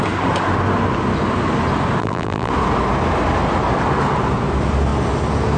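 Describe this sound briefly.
Steady low outdoor rumble.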